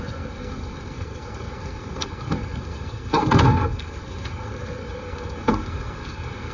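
Steady rain pattering on a truck, with one loud thump about halfway through and a lighter knock near the end as a boat battery is handled over the engine bay.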